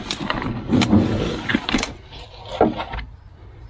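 A cardboard box being slit open with a folding knife and its lid pulled open: scraping and rustling of cardboard with several clicks, a sharp snap a little before three seconds in, then it goes quiet.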